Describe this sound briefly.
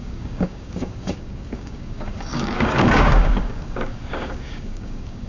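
Heavy wooden door being pushed open.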